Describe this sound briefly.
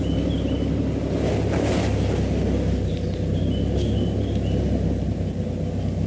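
Game-drive vehicle's engine idling with a steady low rumble.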